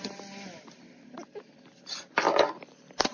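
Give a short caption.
A mitre saw cuts pine: the blade spins up and winds down with falling whines.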